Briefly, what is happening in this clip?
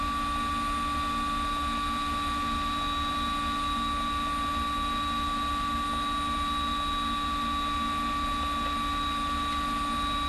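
Small helicopter running on a ship's helideck with its rotor turning, heard from inside the open cockpit: a steady high whine over a constant low noise, unchanging throughout.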